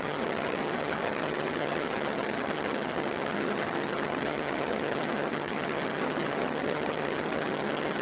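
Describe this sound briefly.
Steady rain falling, a dense, even patter of drops that never lets up.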